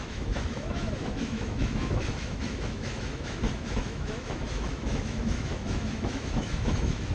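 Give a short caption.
Passenger coaches of a steam-hauled narrow-gauge excursion train running along the track: a steady rumble with a constant rattle and clatter of wheels and car bodies, heard from an open-sided coach.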